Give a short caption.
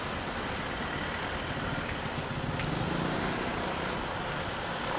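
Car driving on a road.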